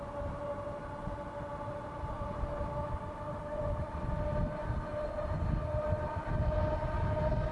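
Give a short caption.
Ariel Rider Kepler e-bike running at speed.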